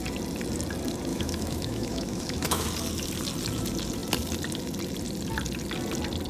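Fish pieces shallow-frying in hot oil in a pan: a steady sizzle dense with small crackling pops. Two louder clicks stand out, a little before halfway and again about two-thirds in.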